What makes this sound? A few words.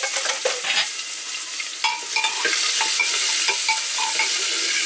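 frying pan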